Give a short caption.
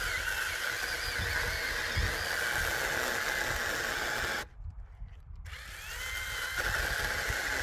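Sainlogic 6-inch 21-volt battery mini chainsaw cutting through a thick log, its chain and motor running with a steady high whine.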